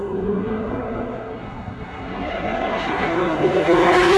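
Audi R8 LMS Ultra GT3 race car's V10 engine pulling under power, its note climbing steadily and growing louder. Near the end it passes close by with a rush of noise, and the pitch starts to drop.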